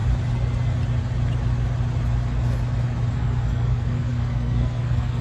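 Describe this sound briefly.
A steady low hum runs throughout.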